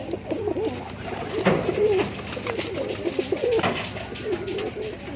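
A flock of domestic pigeons cooing, many low warbling coos overlapping, with a few sharp clicks among them.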